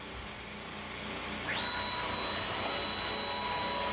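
CNC router axis drive motors whining as the spindle head jogs across the table: a high steady whine comes in about two seconds in, rising quickly to pitch and then holding. Underneath runs the steady hum of the small vacuum compressor holding the aluminium plate down.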